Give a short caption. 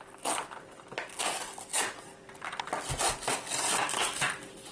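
Small scissors snipping and cutting through a stiff plastic blister pack with cardboard backing, in irregular clicks and crackles of the plastic.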